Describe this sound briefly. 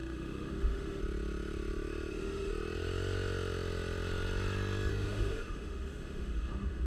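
Honda XR dirt bike's four-stroke single-cylinder engine running while being ridden slowly.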